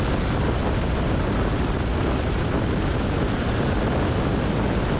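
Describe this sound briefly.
Cabin noise of a Cessna 172SP: its four-cylinder Lycoming engine and propeller running steadily with wind rushing past, a constant low-heavy drone heard from inside the cockpit.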